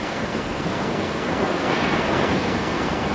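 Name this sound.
tone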